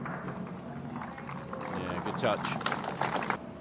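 Golf gallery applauding, a dense crackle of clapping with a commentator's voice over it. It cuts off suddenly near the end.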